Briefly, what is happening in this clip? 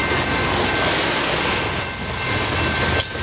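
Amtrak passenger coaches rolling past at close range, a steady rumble and rattle of wheels on rail, with a faint steady thin ringing above it.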